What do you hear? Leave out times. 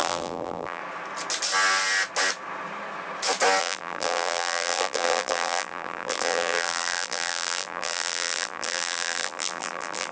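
Cordless drill boring into a hand-held block of wood in repeated short trigger bursts.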